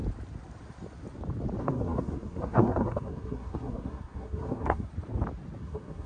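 Wind buffeting the microphone outdoors, an uneven low rumble that swells in gusts and falls back, strongest about three seconds in and again near five seconds.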